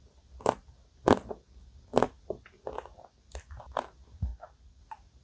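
Close-miked eating of a frozen chocolate-topped vanilla ice cream cake: about eight sharp crunches with chewing between them, the loudest in the first half.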